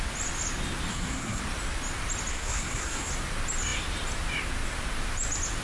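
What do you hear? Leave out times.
Steady low background noise with faint, short bird chirps scattered through it.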